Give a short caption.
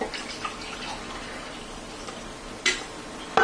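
Coffee pouring from a glass coffee-maker carafe into ceramic mugs, with scattered clinks and knocks of crockery.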